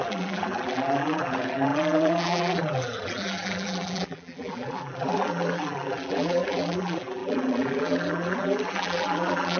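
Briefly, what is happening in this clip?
Rally car engines revving hard on a gravel stage, the pitch climbing and dropping with each gear change. The sound breaks off abruptly a few times, where it switches from one car to another.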